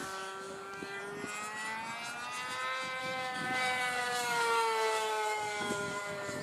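Engine and propeller of an RC model airplane buzzing in flight as it passes overhead, the pitch rising and the sound getting louder about halfway through, then falling away again as it goes by.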